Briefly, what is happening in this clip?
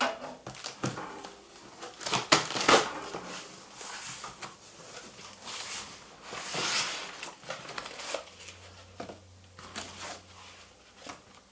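Cardboard shipping box being opened and unpacked by hand: flaps folded back and cardboard packing pieces pulled out and set down, giving a run of scrapes, rustles and knocks with a few louder ones spread through.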